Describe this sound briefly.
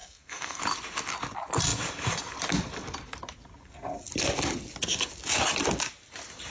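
Crinkling and rustling of thin plastic gloves and paper sachets as they are handled and tucked into the mesh pockets of a first aid kit. The sound comes in several dense, crackly bursts with short quiet gaps between them.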